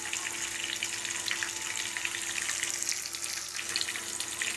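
Hot oil in a kadhai sizzling and crackling steadily as battered brinjal and potato pakoras deep-fry.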